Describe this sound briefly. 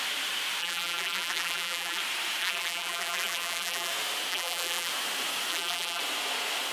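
Garden hose spray nozzle spraying water onto a screen-printing mesh screen, a steady hiss, rinsing the degreaser off the screen.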